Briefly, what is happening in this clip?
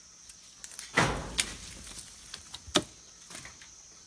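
Machete chopping the branches of a moringa (drumstick) tree: an irregular series of sharp blows into the wood, now single, now in quick clusters.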